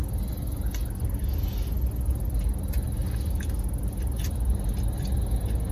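Steady low rumble of a car's interior, with a few faint, scattered clicks from chewing.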